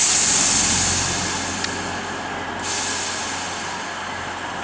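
Northern Rail Class 322 electric multiple unit at the platform. A high hiss is loudest at the start and fades over the first two seconds, with a sharp click a little under two seconds in and a fresh hiss starting about three seconds in.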